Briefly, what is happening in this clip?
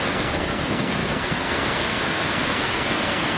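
A large waterfall pouring over a cliff, heard from close by at its brink: a loud, steady rush of falling water.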